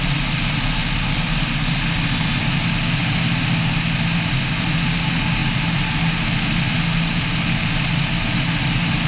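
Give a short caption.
Weight-shift microlight trike's rear-mounted engine and pusher propeller running steadily in flight, a constant drone with a hiss on top.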